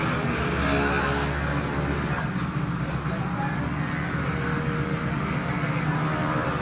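Motorcycle engine running at a fairly steady pitch.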